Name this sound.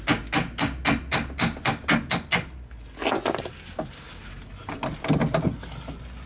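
driveshaft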